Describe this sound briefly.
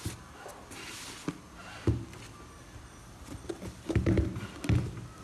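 Handling noise from a pair of sneakers being turned over and set down on a table: about seven irregular soft thumps and knocks.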